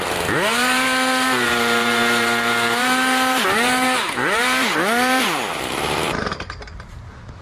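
Handheld gas leaf blower's two-stroke engine revved up to full throttle and held steady, then blipped up and down several times before it winds down near the end.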